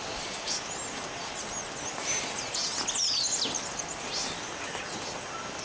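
Birds chirping with short, quick whistled glides, busiest around the middle, over a steady background hiss.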